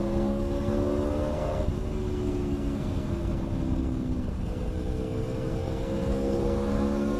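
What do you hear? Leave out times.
Aprilia Tuono V4 Factory's V4 engine pulling hard while riding, its pitch rising under throttle and dropping back several times.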